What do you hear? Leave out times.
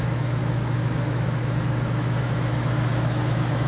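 Lincoln conveyor pizza oven running: a steady low hum of its fans and motors, with a few faint ticks.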